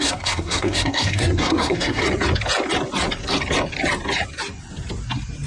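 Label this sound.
ratchet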